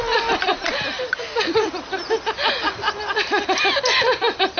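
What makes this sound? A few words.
laughter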